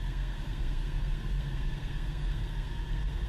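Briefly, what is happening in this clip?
Steady in-cabin driving noise of a 2010 Subaru Impreza cruising on a snow-covered road: a low rumble from the flat-four engine and the tyres, with a faint hiss over it.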